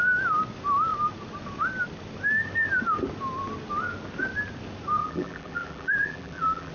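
A person whistling a slow, wandering tune: a single pure tone sliding between notes, with short gaps between phrases. A few faint knocks sound underneath.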